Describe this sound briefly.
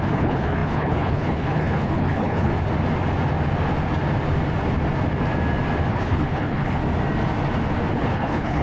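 Scania L94UB bus engine working hard at a steady motorway cruise, the typical 'motorway thrash' of a single-decker at full speed, heard inside the passenger saloon as a loud, even drone mixed with road and tyre noise. No gear changes.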